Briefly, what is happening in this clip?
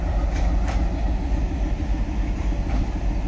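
WDM3 diesel locomotive's engine running steadily as it moves past hauling coaches, with wheels clicking over the rail joints.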